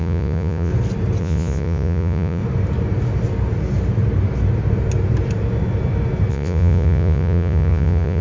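Steady low background rumble, with a few faint light clicks as a small multi-hook fishing rig is handled and set down.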